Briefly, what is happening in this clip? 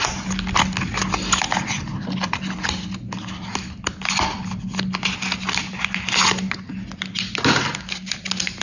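Black foil blind-box pouch crinkled and torn open by hand: irregular crackling and rustling throughout.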